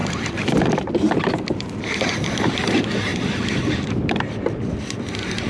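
Kayak on open water: wind on the microphone and water moving against the hull, with scattered clicks and two louder knocks about a half and one and a half seconds in.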